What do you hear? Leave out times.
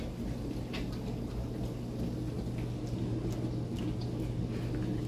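Steady low room hum with a handful of faint clicks and taps from two dogs shifting about on a wooden floor and working their mouths over a treat.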